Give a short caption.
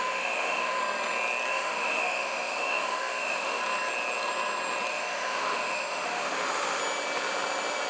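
Electric hand mixer running steadily, its beaters churning thick cake batter in a glass bowl: a motor whine over a churning hiss.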